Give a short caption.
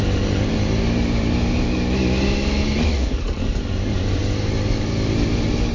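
Big adventure motorcycle engine running steadily on the move.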